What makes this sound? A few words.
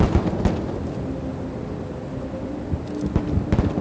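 fireworks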